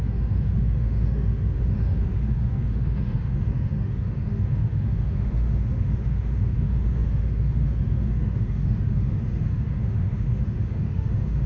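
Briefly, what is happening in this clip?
Steady low rumble of an Amtrak Acela train running at speed, heard from inside the passenger car.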